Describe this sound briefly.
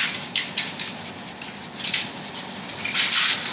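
Salt shaken from a cylindrical canister onto a whole fish lying on foil.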